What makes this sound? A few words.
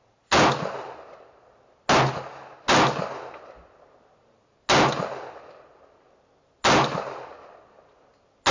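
rifle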